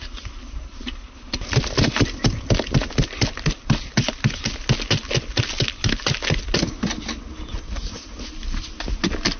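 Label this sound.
knife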